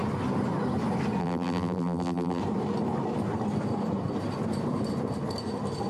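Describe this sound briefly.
A modern low-floor articulated tram passing close by as it pulls away, its wheels rumbling and clattering on the rails.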